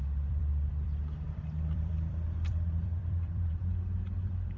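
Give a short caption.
Vehicle engine idling, a steady low hum heard from inside the van's cabin.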